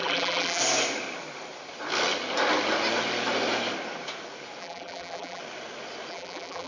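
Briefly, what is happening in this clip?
Heavy engine running steadily at an even pitch.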